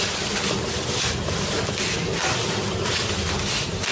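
A few faint, scattered crackles and clicks from a plastic sheet of pressure-sensitive laminate being handled as its release liner is peeled back, the sharpest about two and a half seconds in.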